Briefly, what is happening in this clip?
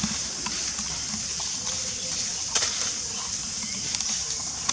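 Scattered rustles and crackles in dry leaf litter as long-tailed macaques shift and move about on it, over a steady high hiss.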